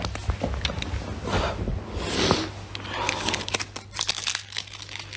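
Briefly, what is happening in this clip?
Close rustling and crinkling at a phone's microphone, made up of many small clicks, with a few louder whooshes.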